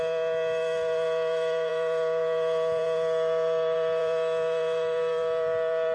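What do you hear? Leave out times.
Federal Signal Model 7T outdoor warning siren sounding a steady alert signal: a loud, constant two-note chord that holds its pitch without rising or falling.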